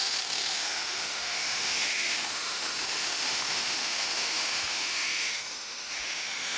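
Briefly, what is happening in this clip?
Corded electric drill boring into a concrete floor through a steel base-plate hole, making holes for expansion anchor bolts.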